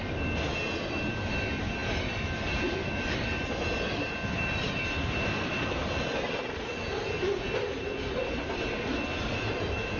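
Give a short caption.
Long freight train of tank cars, boxcars and double-stack container well cars rolling past, wheels clicking over the rail joints, with a thin steady high squeal from the wheels.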